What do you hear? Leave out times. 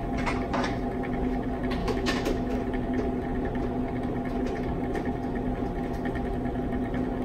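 Steady machine hum in a lab room.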